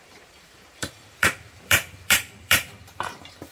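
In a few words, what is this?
wood strikes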